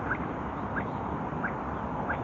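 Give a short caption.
See-see partridge calling.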